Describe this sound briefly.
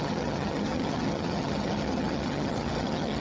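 A faint vehicle engine idling steadily, with a low even hum under a steady outdoor hiss.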